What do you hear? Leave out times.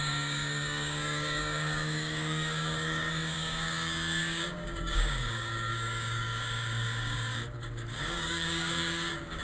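A Trabant race car's two-stroke twin-cylinder engine under hard load, heard from inside the cabin.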